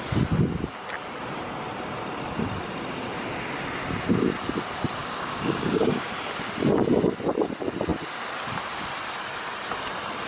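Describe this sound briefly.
A small Kia sedan driving slowly across a parking lot toward the listener, under a steady rush of wind on the microphone. Several loud, low gusts of wind hit the microphone.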